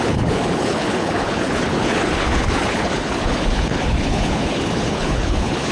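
Sea surf washing onto the beach in a steady rush, with wind buffeting the microphone.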